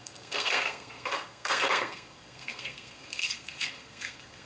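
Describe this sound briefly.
King crab knuckle shell being cracked and picked apart by hand and teeth: a string of short, sharp crunches and snaps.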